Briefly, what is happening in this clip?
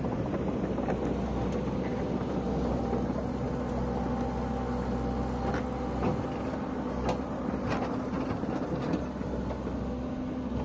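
Komatsu PC130 hydraulic excavator's diesel engine running steadily at a constant pitch.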